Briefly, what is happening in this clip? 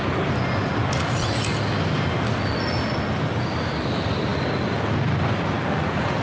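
Large-gym ambience.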